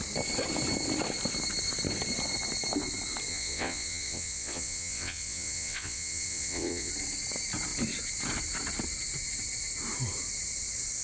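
Higurashi (evening cicadas) and other insects singing in a steady high chorus. Scattered short wooden clacks come from a small folding wooden table being opened out and set down.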